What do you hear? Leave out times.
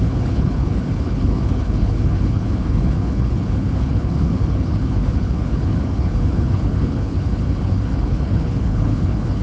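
Cabin noise inside a Southwest Boeing 737-700 on final approach: a steady rush of airflow and the CFM56 engines.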